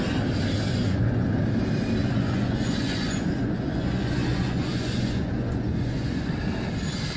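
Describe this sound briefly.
Steam train, the Flying Scotsman, running along the line.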